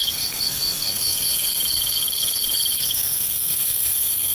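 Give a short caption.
Insects trilling in a chorus.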